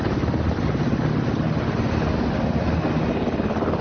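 Small two-bladed helicopter hovering just above a helipad, its engine and main rotor running steadily with a fast, even chop from the blades.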